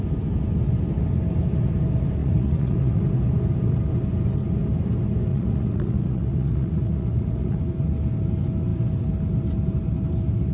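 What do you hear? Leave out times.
Jet airliner cabin noise during descent: a steady low rumble of engines and airflow.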